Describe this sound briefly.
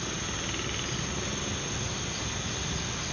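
Diesel locomotives, an EMD GR12W leading with an ALCo RSD16, approaching slowly with a grain hopper train: a steady low engine rumble that grows gradually louder.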